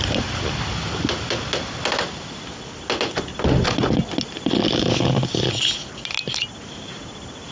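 Handling noise from the recording device being moved: a string of sharp clicks and knocks with short bursts of rubbing in the middle, over a faint steady hiss.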